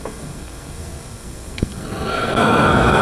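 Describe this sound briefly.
A recorded track of breathy, hissing swells with a steady whistling tone on top.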